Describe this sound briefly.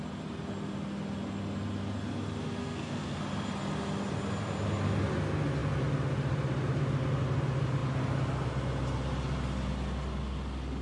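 Diesel engine of a Caterpillar 325CL excavator running steadily, its note shifting a few times as the engine speed changes.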